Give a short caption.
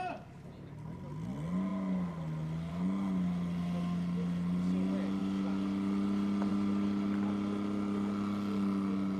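Fire pump engine revving up, holding a steady high speed.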